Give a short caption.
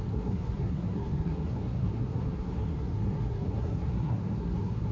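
Steady cabin noise of a Boeing 777 airliner in cruise flight, an even, low-pitched roar that doesn't change.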